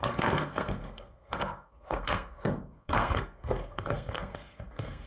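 Small bag items and cosmetic cases being handled and set down on a surface: a string of irregular light clicks, taps and knocks, about six clusters over the few seconds.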